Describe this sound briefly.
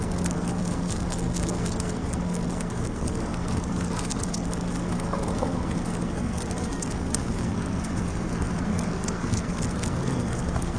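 A rabbit chewing a lemongrass stalk: a fast, steady run of small crisp crunching clicks as it nibbles the stalk in, over a steady low hum.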